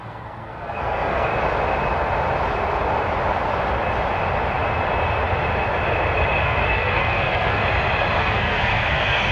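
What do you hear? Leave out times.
Avanti West Coast Pendolino electric train passing at speed: a steady rush of wheels on rail and air, with a high whine that sinks slowly in pitch.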